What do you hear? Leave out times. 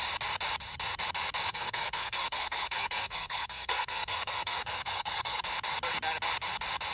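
Spirit box sweeping through radio stations.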